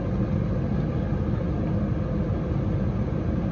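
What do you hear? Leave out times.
Heavy diesel engine running steadily, the JCB 3DX backhoe loader towing a tipper truck stuck in a river by a chain, over the rush of the flowing river.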